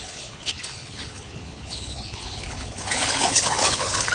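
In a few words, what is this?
bird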